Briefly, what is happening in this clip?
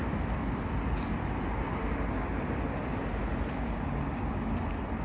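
A large vehicle's engine running at idle.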